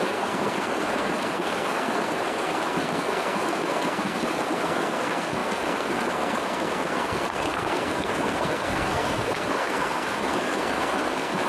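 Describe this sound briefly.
Shallow stream rushing steadily over rocks.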